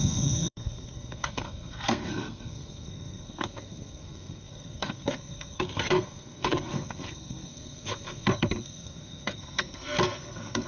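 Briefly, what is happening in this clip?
Metal lid lifter working the coal-covered lid of a camp oven: scattered sharp clinks and knocks.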